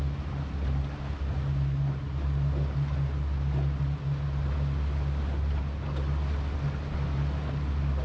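A 70 hp outboard motor running steadily, pushing the boat along at trolling speed, with a steady low drone under the rush of water and wind.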